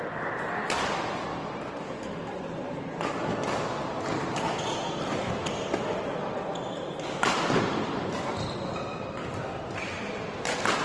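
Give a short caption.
Badminton rally: sharp racket strikes on the shuttlecock and thuds of players' feet on the court, echoing in a large hall.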